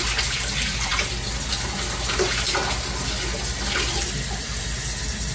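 Kitchen tap running steadily as a glass is filled with lukewarm water.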